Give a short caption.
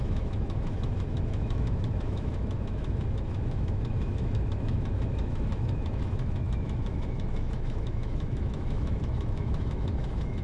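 TEM2 diesel locomotive's six-cylinder PD1M engine running steadily under the cab.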